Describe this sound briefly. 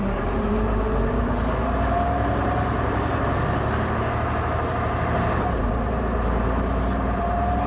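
MCW Metrobus double-decker's diesel engine and transmission heard from the upper deck while the bus is under way, running steadily with its pitch falling and rising several times as it changes speed and gear.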